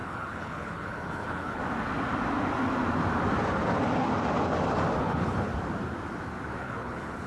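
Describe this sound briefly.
A car passing on the street.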